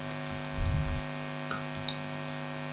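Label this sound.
electrical hum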